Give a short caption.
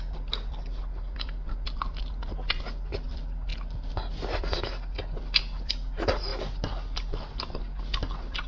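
Close-miked eating of raw marinated shrimp: chewing and biting with many short clicks and crackles, while the shrimp are handled and peeled.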